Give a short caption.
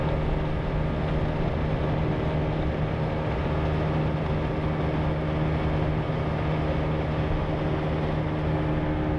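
Fishing boat's motor running steadily while under way, a loud low hum over the rush of water and wind.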